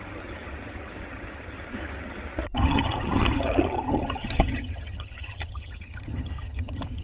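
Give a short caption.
River water sloshing and gurgling close to the microphone, with a low rumble and scattered splashes and clicks.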